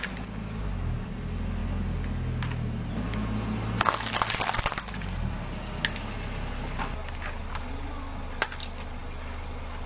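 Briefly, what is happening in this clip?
Car engine running at low speed as the car's tyre rolls over plastic toys, with bursts of plastic cracking and crunching and scattered sharp cracks.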